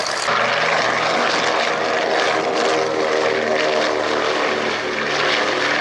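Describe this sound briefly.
The twin radial engines of a Consolidated PBY-5A Catalina run with a steady drone.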